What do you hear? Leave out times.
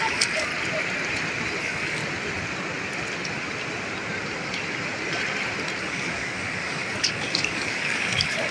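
Steady rush of the fast-flowing Chenab river running over its stony bed.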